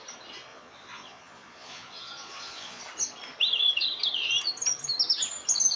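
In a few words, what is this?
bird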